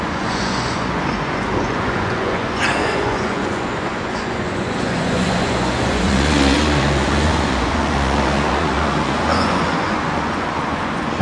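Street traffic: a motor vehicle's engine rumbling nearby, growing louder toward the middle and then easing off. A short knock near the end.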